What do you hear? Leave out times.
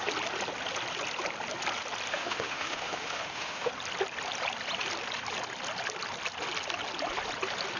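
Steady sound of flowing, trickling water, like a small stream.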